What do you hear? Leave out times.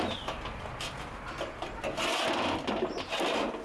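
A stone pot being washed by hand in a metal basin of water: water sloshing and the pot scraping and knocking in the basin.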